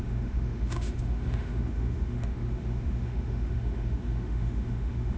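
Steady low background rumble, with one faint click about half a second in.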